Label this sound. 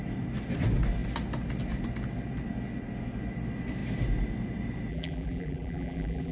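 computer keyboard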